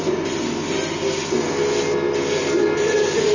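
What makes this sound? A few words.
airbrush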